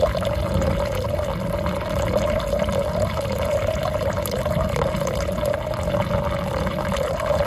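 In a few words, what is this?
water stream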